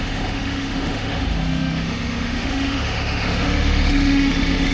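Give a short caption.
1996 Subaru Sambar truck's 658 cc EN07 'Clover 4' four-cylinder engine idling steadily.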